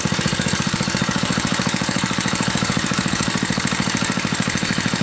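An engine running steadily with a fast, even knocking beat, about ten beats a second.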